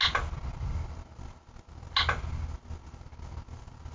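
Computer mouse button clicked twice, about two seconds apart; each click is a quick press-and-release pair of sharp clicks. The clicks sit over a faint low hum.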